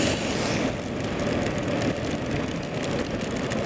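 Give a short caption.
Kawasaki KLR motorcycle engine running on the road, mixed with the rushing hiss of wind and tyres on wet pavement.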